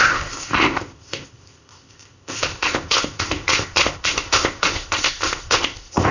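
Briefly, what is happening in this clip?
A deck of tarot cards being shuffled by hand: a few rustling strokes, a short pause.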